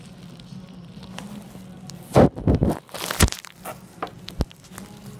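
Close handling noise: a cluster of sharp knocks and crinkling plastic rustles from about two to four and a half seconds in, the loudest near the start of the cluster, as a plastic-gloved hand reaches toward a Shiba puppy. A low steady hum runs underneath.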